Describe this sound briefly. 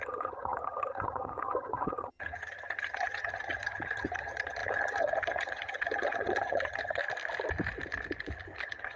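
Muffled underwater sound from a submerged camera: a steady gurgling water noise with fine crackling ticks.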